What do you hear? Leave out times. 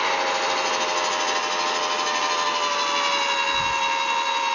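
AEG 36 V (twin 18 V battery) post hole borer with a 100 mm auger, running at top speed as it bores into the ground.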